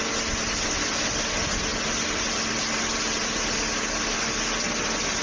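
Steady din of a cardboard shredder and a horizontal hydraulic baler running together, a constant hum under a broad rush of mechanical noise.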